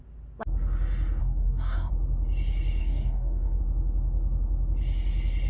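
A person shushing, four drawn-out "shhh" sounds, over a loud steady low rumble that starts suddenly about a second in.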